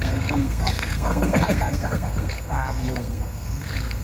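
People talking, in words the transcript does not catch, over a steady low rumble.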